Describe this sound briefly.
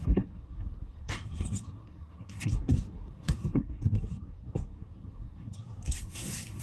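Handling noise from a rubber RV slide seal being worked into place by hand.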